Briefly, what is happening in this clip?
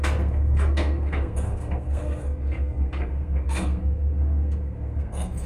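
A 1989 SamLZ passenger elevator car running down with a steady low hum and many clicks and rattles.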